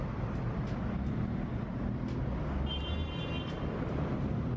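Steady road traffic passing close by: a continuous low rumble of vehicles, with a brief high tone about three seconds in.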